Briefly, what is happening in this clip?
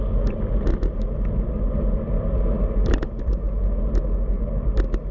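Steady wind noise on a handlebar-mounted camera's microphone on a moving road bike, with tyre noise on the asphalt.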